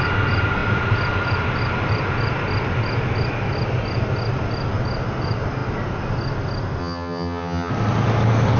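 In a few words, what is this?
insect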